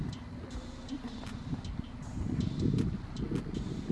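Wind rumbling on the microphone of a camera carried outdoors, swelling louder for a second or so about two and a half seconds in, with a few light scattered clicks.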